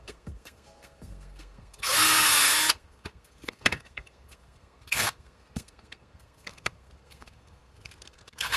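A power drill-driver runs once for about a second. Light clicks and taps of screws and plywood parts being handled come before and after it.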